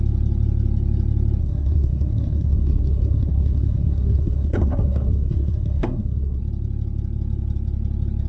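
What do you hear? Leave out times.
Old Chevy pickup truck's engine idling steadily.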